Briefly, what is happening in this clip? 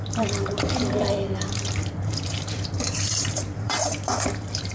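A metal spoon stirring raw chicken pieces in dark soy sauce in a stainless steel bowl: wet squelching.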